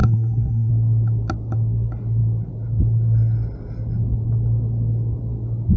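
Gondola cabin riding down its cable, with a steady low hum from vibration coming through the cabin and a few sharp clicks in the first two seconds. Wind buffets the microphone near the end.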